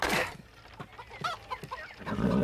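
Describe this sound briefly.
Axe splitting a log on a chopping block.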